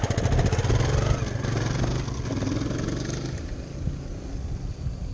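Dirt bike engine pulling away, revving as it goes, and fading steadily into the distance over a few seconds.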